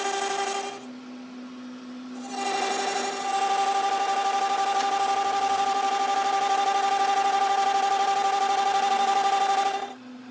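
Metal lathe turning a steel gear blank, the cutting tool giving a steady ringing whine with many overtones. The whine drops out twice for a second or so, leaving only the lathe's lower hum. Near the end a louder, rougher cutting sound at a different pitch takes over.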